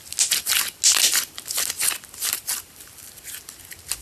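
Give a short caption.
Thick glossy slime being squeezed out of a plastic toy container and dropped into a glass bowl.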